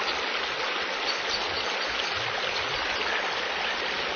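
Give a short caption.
Steady rushing of flowing water, like a stream.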